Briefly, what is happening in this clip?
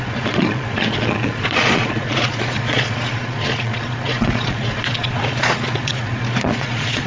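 Scattered small clicks and light crackles of a rolled wafer cookie being bitten and things being handled on a table, over a steady low hum.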